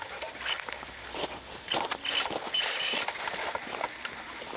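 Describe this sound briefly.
Electric motor of a Traxxas Mini Slash 1/16 RC truck whining in short throttle bursts, mixed with repeated bursts of crunching, rustling noise as it drives and slides on snow.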